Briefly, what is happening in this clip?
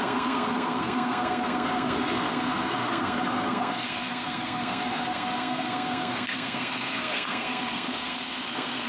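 Marinated steak sizzling over the flames of a gas grill and on a flat-top griddle: a steady frying hiss.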